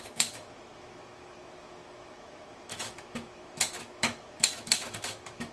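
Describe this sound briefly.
Typewriter keys striking in quick runs of clacks.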